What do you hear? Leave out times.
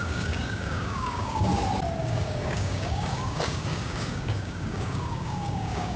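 A wailing siren.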